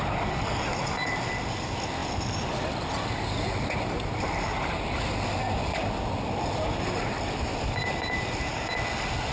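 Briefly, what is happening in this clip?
Wind rumbling on the microphone over distant 1/10-scale 4WD RC buggies racing on a dirt track, with a faint high motor whine that comes and goes.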